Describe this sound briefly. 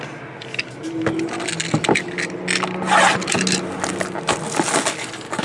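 Shrink-wrapped cardboard trading-card hobby boxes being handled: slid off a stack, turned over and set down on the table, in a string of short scrapes, taps and plastic-wrap crackles.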